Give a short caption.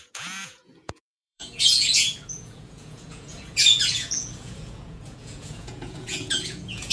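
Budgerigar squawking in rapid, harsh, high-pitched bursts over a low steady hum, after a few short calls.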